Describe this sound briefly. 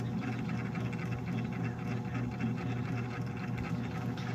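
A small motor humming steadily with a fast, even rattle.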